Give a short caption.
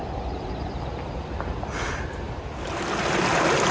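Small shallow mountain creek running over rocks.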